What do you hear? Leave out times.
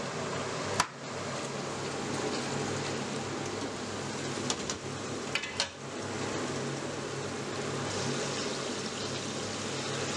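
Kitchen cooking sounds: pots and utensils knocking and clinking, with liquid pouring, over a steady hiss and hum.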